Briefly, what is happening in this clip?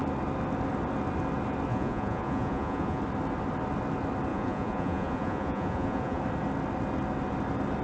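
Steady engine and airflow noise inside the cabin of an Airbus A320 in flight shortly after takeoff, with a constant low hum running through it.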